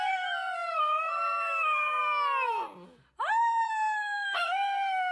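Husky puppy howling: two long howls, each rising quickly, holding steady and falling away at the end, with a brief pause about three seconds in.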